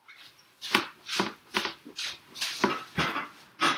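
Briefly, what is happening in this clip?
Quick footsteps on a hard floor.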